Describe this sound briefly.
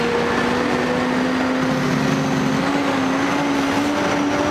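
Kenworth truck's diesel engine running under way, heard from inside the cab over road and cab noise. The engine note drops and rises in steps a few times.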